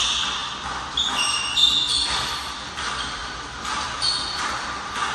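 Basketball shoes squeaking on a hardwood gym floor in short, high squeals as the players cut and defend, with a basketball bouncing on the court.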